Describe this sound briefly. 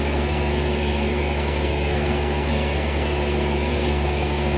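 Arrow A54 natural gas engine running steadily during its warm-up period.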